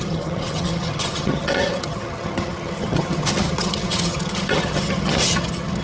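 Scraping, rustling and knocks from a styrofoam shipping box being opened by hand, its foam lid lifted off, with a sharp knock about one and a half seconds in and another about four and a half seconds in. A steady low hum runs underneath.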